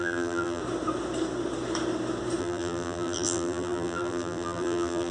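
Miniature pinscher puppies tussling: a few faint, short, high squeaks and some light clicks over a steady background hum.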